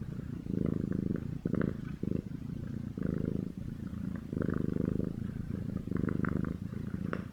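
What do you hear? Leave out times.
British Shorthair kitten purring while kneading a fleece blanket.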